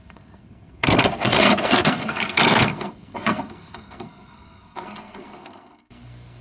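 VHS cassette being loaded into a VCR: a burst of clattering clunks and clicks from the loading mechanism, then a fainter mechanical whir. Near the end, a steady low hum with a faint static hiss sets in.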